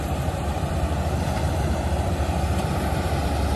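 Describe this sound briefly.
Diesel engines running steadily: a tractor's engine up close and a Green Gold combine harvester working its way in, the combined sound slowly growing louder as the combine comes alongside.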